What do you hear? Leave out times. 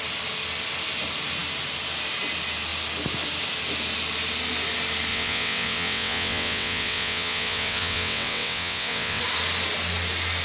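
Steady hissing noise with a thin, high, constant whine and a low hum underneath.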